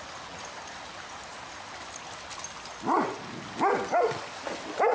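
Shallow stream running steadily. About three seconds in, a dog starts barking: four loud barks in quick succession.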